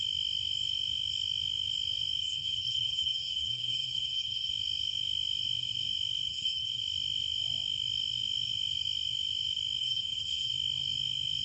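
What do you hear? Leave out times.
Crickets trilling in a steady, continuous high chorus with a fast, even pulse.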